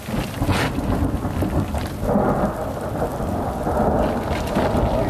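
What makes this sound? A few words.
rain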